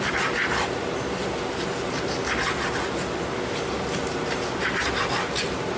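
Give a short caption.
A chef's knife slicing raw pork belly on a bamboo cutting board.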